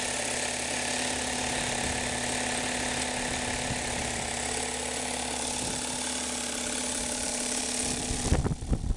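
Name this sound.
model engine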